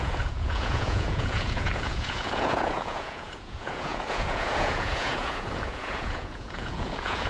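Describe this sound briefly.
Wind rumbling on the microphone of a skier's camera during a downhill run, with skis hissing and scraping over packed, groomed snow, the hiss swelling and fading.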